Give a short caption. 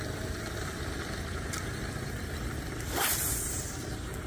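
A motor vehicle's engine running with a steady low hum.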